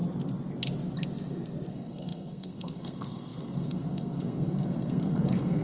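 Designed ambient soundscape: a steady low rumbling noise with small clicks and crackles scattered through it.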